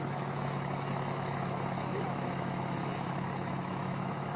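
Oliver 2255 tractor's Caterpillar V8 diesel running steadily at low, even revs, no longer under load at the end of its pull.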